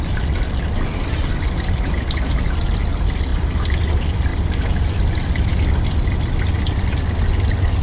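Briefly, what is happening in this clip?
Steady trickle of running water, with a low rumble beneath it.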